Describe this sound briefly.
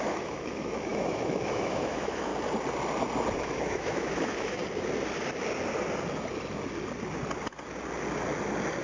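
Water rushing and splashing along the bow of a Hanse 54 sailing yacht under way, a steady wash of bow-wave noise.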